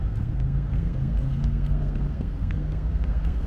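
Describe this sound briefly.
Busy city street ambience.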